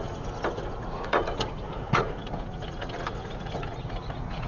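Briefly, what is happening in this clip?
Scattered metallic clanks and knocks from an aluminium ladder being climbed with a small wind-turbine rotor in hand, over a steady rush of wind on the microphone.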